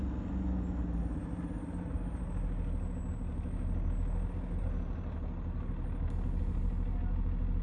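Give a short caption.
A motor vehicle engine running steadily with a low drone.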